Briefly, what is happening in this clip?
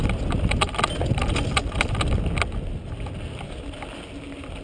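Mountain bike rolling fast downhill on a dirt trail: wind rushing over the action-camera microphone, tyres on dirt and the bike rattling and knocking over bumps.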